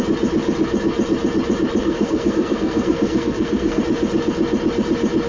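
Old streetcar's on-board air compressor running while the tram stands still: a steady, fast chugging of about seven beats a second.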